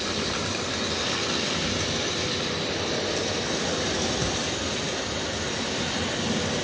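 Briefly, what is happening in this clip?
Radio-controlled scale Liebherr L574 wheel loader with a sweeper-brush attachment running steadily: a constant mechanical whirr with a steady whine over a hiss, as the brush works sand and grit across a concrete floor.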